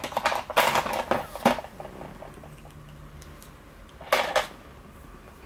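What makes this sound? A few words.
cat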